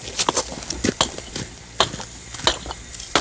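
Hatchet chopping into a walrus head: a series of sharp blows, about one every three-quarters of a second.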